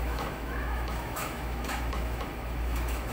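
Scattered light ticks and taps at uneven intervals, one louder near the end, over a low steady hum.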